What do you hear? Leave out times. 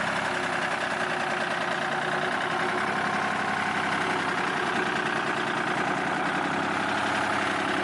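A Goldoni 240 Universal tractor's Lombardini 11LD626-3 three-cylinder air-cooled diesel engine idling steadily, with a fast, even beat of firing pulses.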